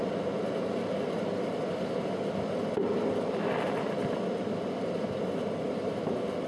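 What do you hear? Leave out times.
Distant aerial fireworks bursting as sharp, scattered pops, about seven in all at irregular intervals.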